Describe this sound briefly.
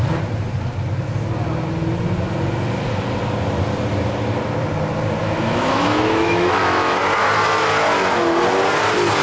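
Two drag-racing muscle cars at the starting line, engines running.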